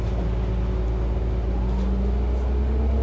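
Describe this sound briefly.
2006 Orion VII transit bus running while stopped, a steady low engine drone.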